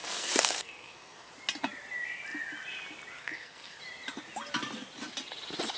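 A brief rustle and scrape of wood and leaves about half a second in as a cut pole is set on the shelter frame, then water trickling and dripping softly into a wooden bowl of flour for bread dough. Woodland birds sing throughout, one with a fast trill near the end.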